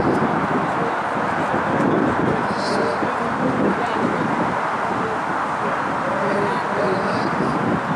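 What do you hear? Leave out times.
Steady outdoor background noise with indistinct voices of people talking.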